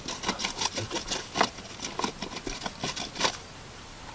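A wooden stick scraping and prodding into a wet clay bank, digging at a crab hole: quick, irregular scratches and clicks of earth crumbling away. The scratching stops about three and a half seconds in.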